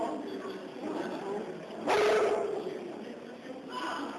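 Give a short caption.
Jaguars giving three loud, short, harsh calls at close range.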